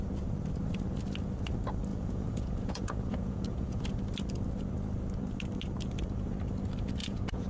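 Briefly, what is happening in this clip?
Metal kitchen tongs clicking and clinking as cooked chicken is pulled apart over a frying pan, with a steady low hum underneath.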